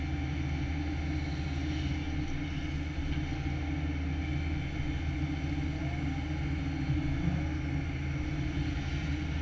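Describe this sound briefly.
Takeuchi TB175 excavator's diesel engine running steadily under hydraulic load, heard from inside the cab as the arm and tilting bucket work.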